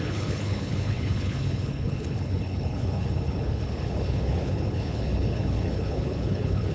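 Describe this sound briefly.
Steady low rumble of road traffic.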